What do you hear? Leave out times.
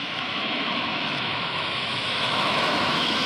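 A Boeing 737 airliner's twin jet engines at takeoff power through the takeoff roll and climb-out.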